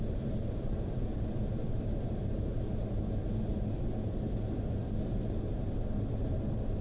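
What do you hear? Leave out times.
Steady in-cabin rumble of a car driving at motorway speed: tyre and engine noise with a low hum, unchanging throughout.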